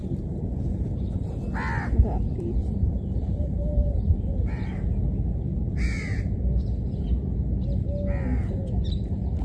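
A crow cawing: four short, harsh calls a couple of seconds apart over a steady low background rumble.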